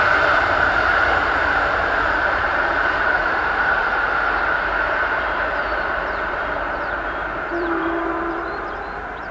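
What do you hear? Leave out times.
The rush of an electric passenger train passing close by, with short horn toots.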